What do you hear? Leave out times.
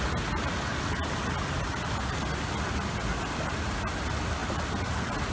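Small creek rushing steadily over rocks in a little cascade.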